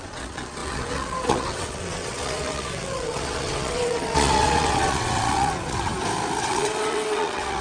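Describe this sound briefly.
Diesel engines running under load. First a dump truck tips its load of rocky soil, with a few sharp knocks.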